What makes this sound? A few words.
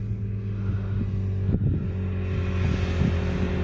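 snowmobile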